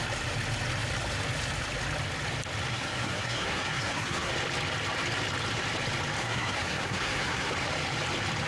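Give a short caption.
Pond waterfall running steadily, its water splashing down beneath a dome of ice.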